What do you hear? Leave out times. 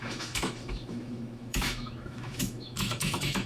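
Computer keyboard keystrokes, faint.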